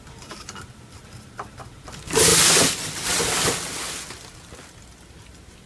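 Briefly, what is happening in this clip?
Handling noise from opening a cupboard and taking out a jar.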